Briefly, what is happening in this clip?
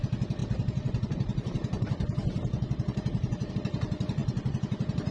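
Small engine of a motorized outrigger boat (bangka) running steadily under way, a loud, fast, even putter close by.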